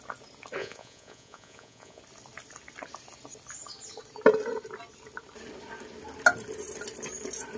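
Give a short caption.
Utensils clink and knock against a metal cooking pot.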